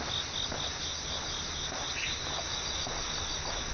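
Crickets chirping in an even pulsing rhythm, about three to four chirps a second over a steady high trill, with a walker's footsteps about twice a second.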